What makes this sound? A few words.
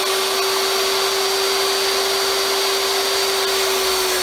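table saw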